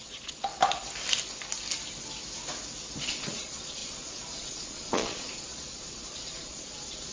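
Onion being peeled and trimmed with a knife over a plastic cutting board: a scatter of sharp knocks and scrapes, the loudest near the start and again about five seconds in, over a steady hiss of liver frying on the stove.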